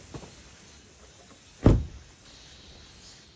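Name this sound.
car door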